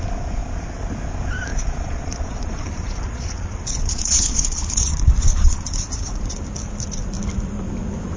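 A hooked seatrout being swung out of the water beside a kayak, with a short burst of splashing and dripping about halfway through, then one sharp knock, the loudest sound.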